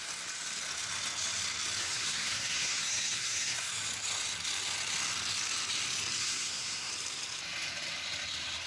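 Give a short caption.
Battery-powered Tomy motorised toy engine (Lady) running on plastic track, its small electric motor and gears whirring under the rattle of its wheels and the trucks it pulls.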